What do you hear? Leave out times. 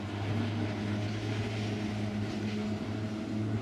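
Glasgow double-deck electric tram running along the rails, with wheel and motor noise and a few knocks.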